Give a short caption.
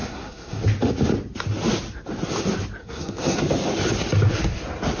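Folded denim jeans being handled and pushed into a stack on a cupboard shelf: soft fabric rustling with scattered dull bumps.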